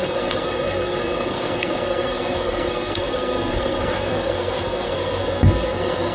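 Steady low hum of workbench equipment, with a few faint ticks and two dull knocks about a second apart near the end.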